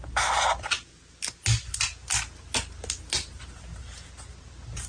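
Zebra Mildliner highlighter tip drawn across paper in a short stroke, followed by about six sharp plastic clicks as marker caps are pulled off and snapped on while markers are swapped.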